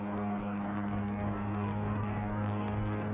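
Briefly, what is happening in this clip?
DA-50 50cc two-stroke gasoline engine of a 25% scale clipped-wing Cub RC plane running in flight, heard close up from the nose with the propeller turning.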